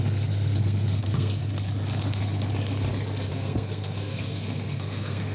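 Homemade compressor prototype running with a steady low electrical hum, with a few light clicks and rattles.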